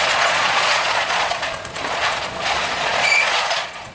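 Heavy machinery working a debris field: an excavator and trucks running, a steady noisy din with scattered clanks and a short high squeal about three seconds in. The din drops away near the end.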